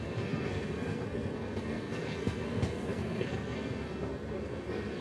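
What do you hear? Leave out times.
Indian Railways passenger coaches passing close by: a steady rumble of steel wheels on the rails, with the clickety-clack of wheels over rail joints.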